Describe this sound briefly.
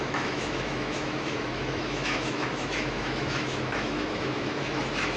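Chalk writing on a blackboard: chalk tapping and scraping as words are written, with a few sharp taps at irregular moments over a steady background hiss.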